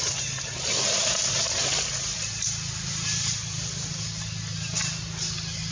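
Steady low hum of a running motor, with a brief rush of hiss about half a second in and a couple of faint clicks.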